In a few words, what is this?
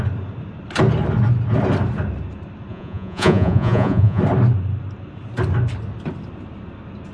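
engine starter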